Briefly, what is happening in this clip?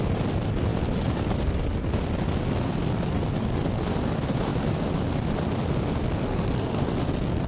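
Loud, steady wind noise buffeting the microphone, with road rumble from the moving car.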